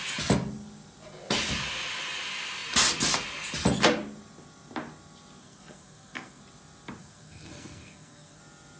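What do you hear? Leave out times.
Pneumatic picture-frame underpinner joining a moulding corner.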